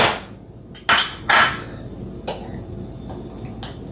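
Glass bowls and a metal spoon knocking against each other and the countertop: one loud clunk at the start, two more about a second later, then a few light clicks.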